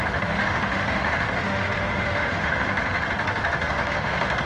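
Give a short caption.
Heavy earthmoving machines, a tractor pulling a dirt scraper and a tracked bulldozer, with their diesel engines running steadily as they work: a continuous racket.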